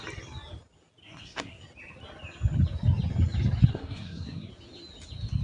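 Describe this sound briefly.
Small birds chirping and calling in a steady scatter of short high notes.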